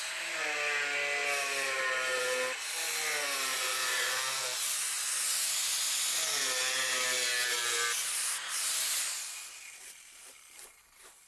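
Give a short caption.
Angle grinder cutting into the plastic edge of a front bumper, its whine sagging in pitch as it bites and recovering between cuts.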